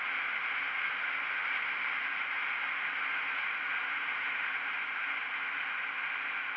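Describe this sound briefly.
Steady rushing wind and road noise from a KTM Duke 125 motorcycle cruising at road speed, picked up by an action camera mounted outside the bike's screen.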